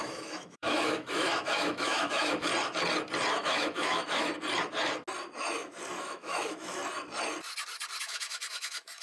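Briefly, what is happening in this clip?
Steel hand file rasping across a hatchet's steel blade in repeated strokes, filing a convex bevel into the edge.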